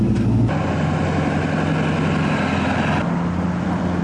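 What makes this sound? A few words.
truck engine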